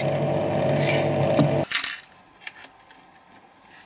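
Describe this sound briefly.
Paint sprayed onto small model-car parts in short hissing bursts, with two longer passes, over the steady hum of the spray booth's running machinery.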